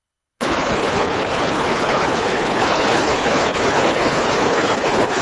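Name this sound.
river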